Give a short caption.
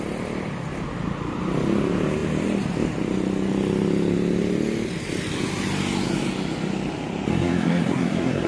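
Highway traffic going past close by: the engines of trucks, cars and motorcycles passing one after another, with a cement mixer truck passing first. The engine sound swells with each pass-by and never drops away.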